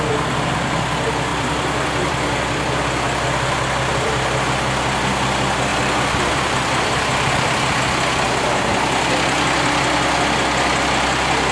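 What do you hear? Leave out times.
Tarumi Railway diesel railcar's engine idling steadily with a low hum while the car stands at the platform.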